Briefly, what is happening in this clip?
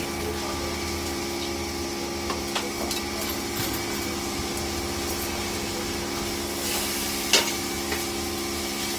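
Steady machine hum of a kitchen, with a few sharp clanks of a wire spider strainer against a steel wok as deep-fried pork is lifted out of the oil.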